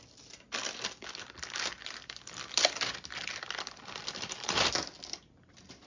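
A clear plastic zip-top bag crinkling and rustling as it is opened and a beaded necklace is pulled out of it. The crinkling is irregular and stops about a second before the end.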